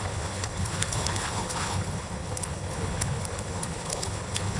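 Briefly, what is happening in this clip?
Small fire of dry twigs crackling in a metal drum as the kindling catches and flares up, with scattered sharp pops.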